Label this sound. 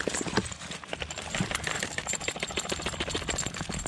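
rustling vegetation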